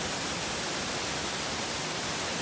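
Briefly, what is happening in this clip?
Waterfall pouring over a rock ledge into a pool: a steady rush of falling water that slowly grows a little louder.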